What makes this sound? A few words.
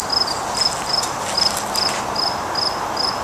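cricket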